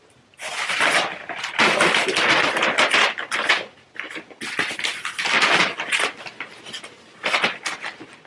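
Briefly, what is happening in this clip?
Wrapping paper crinkling and rustling in irregular bursts as it is folded and pressed by hand around a soft bundle of clothes.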